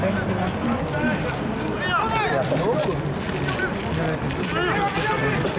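Scattered distant shouts and calls from rugby players around a ruck, with a few louder calls about one and a half seconds in and again near the end, over a steady low hum and outdoor background noise.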